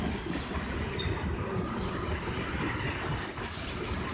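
Freight train tank cars rolling past close by: a loud, steady rumble and clatter of steel wheels on the rails, with brief high squeals from the wheels now and then.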